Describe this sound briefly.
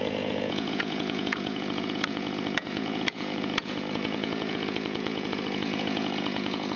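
Two-stroke chainsaw cutting through a felled poplar log, running at high revs under load.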